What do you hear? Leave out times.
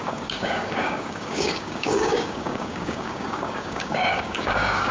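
Close-up wet eating sounds.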